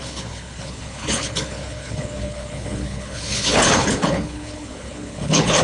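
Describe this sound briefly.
9-ton Sany SY95 tracked excavator running steadily while its hydraulic boom, arm and bucket are worked.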